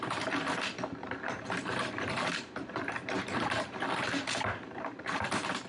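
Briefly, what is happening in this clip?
A mostly 3D-printed plastic mechanical computer clattering as it is worked by hand: irregular clusters of quick plastic clicks and clacks.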